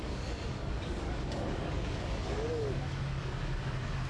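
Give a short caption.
Busy street ambience: a steady low rumble of traffic, with a few short voice calls.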